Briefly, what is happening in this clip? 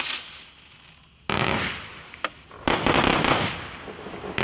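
A 144-shot firework barrage cake firing in bursts of bangs and crackles with short lulls between them. Three long whistles fall in pitch.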